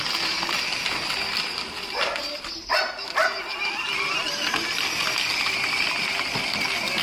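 Children's battery-powered ride-on jeep driving, its electric motors and gearboxes whining steadily, with a few brief louder sounds around two and three seconds in.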